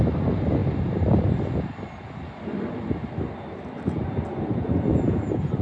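Gusty wind buffeting the microphone: a heavy, irregular low rumble that eases for a couple of seconds in the middle, then picks up again.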